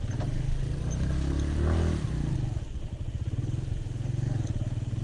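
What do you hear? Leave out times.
Motorcycle engine running steadily as the bike rides over a rough dirt track.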